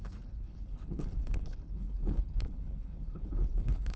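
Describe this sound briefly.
Car driving at night, heard from inside the cabin: a loud, steady low road rumble with frequent irregular knocks and clicks.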